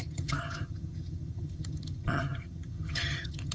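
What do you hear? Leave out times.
Hands handling a plastic Marvel Legends Iron Man action figure while swapping its head: faint plastic clicks and rustling.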